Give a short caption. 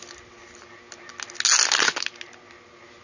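Thin clear plastic bag crinkling as it is torn open by hand.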